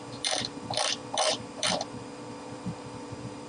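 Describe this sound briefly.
Computer mouse clicking.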